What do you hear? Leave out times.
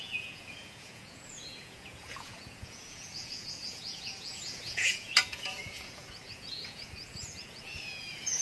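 Wild birds calling faintly.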